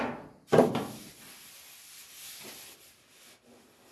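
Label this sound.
hand rubbing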